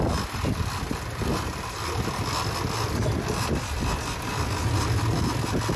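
Twin Yamaha outboard motors running at idle, a steady low rumble under wind and sea noise, with a loud burst of noise right at the start.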